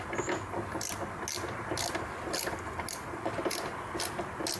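Ratchet clicking about twice a second in short, even strokes, undoing the wheel-arch liner screws.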